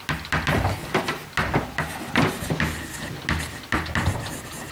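Chalk writing on a blackboard: faint, irregular taps and short strokes of the chalk against the board, about a dozen in a few seconds.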